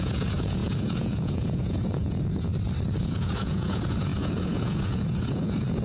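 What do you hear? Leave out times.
Wind buffeting the microphone: a steady low rumble with a steady hiss above it.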